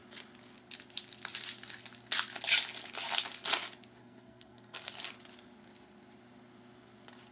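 Foil trading-card pack wrapper crinkling and tearing as the pack is opened by hand, in a dense cluster of crackles over a couple of seconds, then a shorter crinkle about five seconds in.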